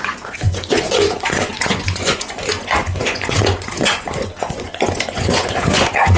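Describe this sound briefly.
Pit bull chewing a raw duck neck close to the microphone.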